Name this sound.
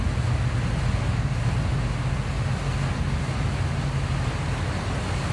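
boat engine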